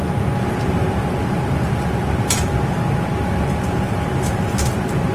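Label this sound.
room hum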